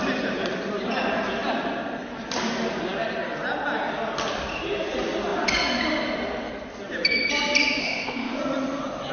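Echoing sports-hall sound of indistinct voices, with several sharp clicks that ring out in the hall and a short high squeak about seven and a half seconds in.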